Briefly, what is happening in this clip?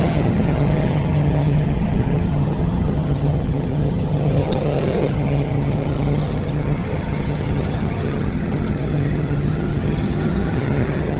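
A motor vehicle engine running over road and traffic noise.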